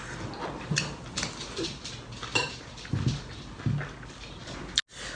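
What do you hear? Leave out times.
Close-up chewing and crunching of minced-pork larb and fresh raw vegetables, with scattered clicks of a metal spoon.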